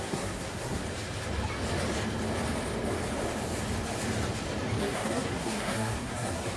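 Freight train's open-top hopper cars rolling past close by: a steady rumble of steel wheels on rail with clacks over the rail joints.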